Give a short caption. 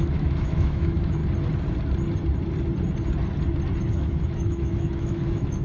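Cabin noise of a Boeing 777 rolling out on the runway after touchdown, its ground spoilers raised: a steady low rumble with a steady hum running through it.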